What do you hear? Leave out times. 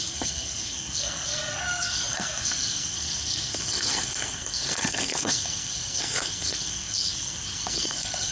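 Scattered clicks and knocks as an angle grinder and a cordless drill are handled on a wooden board, over a steady high insect drone. Chickens cluck faintly a few times.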